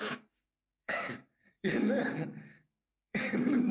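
A man laughing hard in four short bursts with gaps between them.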